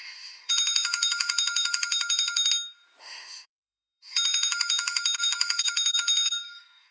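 A phone's old-style telephone-bell ringtone rings twice, each ring a fast trilling bell about two seconds long. There is a short soft swish before the first ring and another between the rings.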